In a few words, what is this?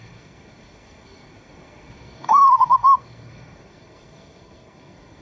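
zebra dove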